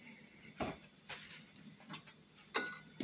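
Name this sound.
kitchen tap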